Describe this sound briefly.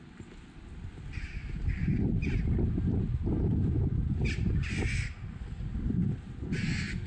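Crows cawing repeatedly in short calls.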